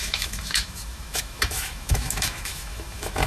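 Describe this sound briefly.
Sheet of origami paper being folded and creased by hand on a wooden tabletop: irregular crinkling rustles and sharp clicks and taps as fingers press the folds flat.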